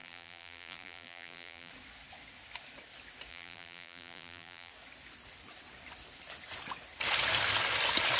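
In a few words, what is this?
plant stalk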